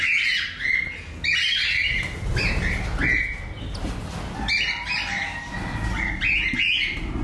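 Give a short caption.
Cockatiels squawking: short calls, repeated in quick runs with a few brief gaps.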